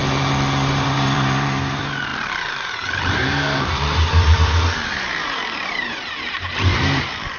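Handheld electric drill boring into a brick wall. The motor runs steadily at first, then its pitch slides up and down as it bites and eases, and it stops shortly before the end.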